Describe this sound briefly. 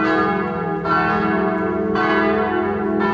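Several church bells ringing together in a continuous peal, strokes following one another closely and overlapping, over a steady low hum from the bells.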